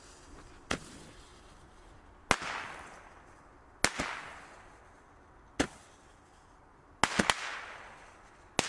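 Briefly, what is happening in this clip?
Weco Roman candle firing its shots one after another.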